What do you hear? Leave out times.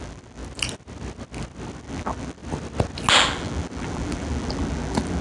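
Hubba Bubba bubble gum cracking in the mouth.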